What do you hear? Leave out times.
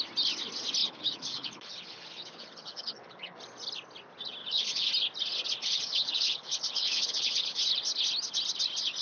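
Several Eurasian tree sparrows chirping, many short chirps overlapping in a steady busy chatter.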